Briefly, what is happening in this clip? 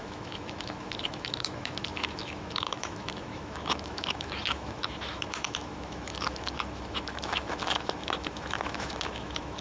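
Kittens crunching dry cat kibble, many quick crisp crunches and clicks.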